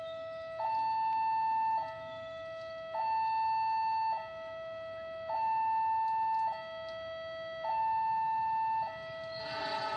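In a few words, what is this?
level crossing alarm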